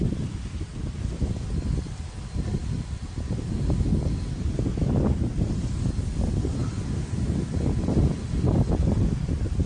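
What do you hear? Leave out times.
Wind buffeting the camera's microphone.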